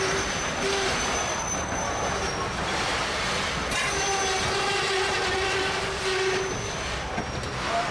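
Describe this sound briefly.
Loaded freight train of covered hopper cars rolling past: a steady rumble and clatter of steel wheels on rail, with squealing tones from the wheels that come and go.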